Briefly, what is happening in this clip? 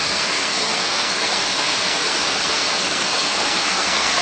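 Rushing water of the Çandır stream, a steady rush that grows gradually louder.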